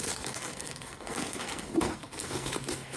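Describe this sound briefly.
Plastic bag crinkling and rustling in irregular strokes as a rolled diamond-painting canvas is worked into it.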